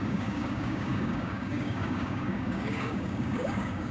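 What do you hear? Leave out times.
A freight train's cars, covered hoppers and flatcars, rolling past close by with a steady rumble of wheels on the rails.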